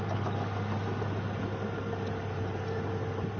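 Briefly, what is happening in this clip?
Komatsu D31P crawler bulldozer's diesel engine running steadily under load while it pushes soil.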